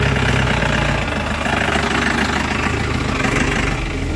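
Jeep engine running slowly in low gear with a steady low drone and a rapid, even knock, as the jeep crawls up a muddy track and draws alongside.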